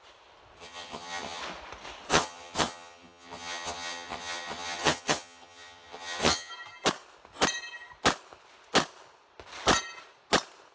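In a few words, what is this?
pistol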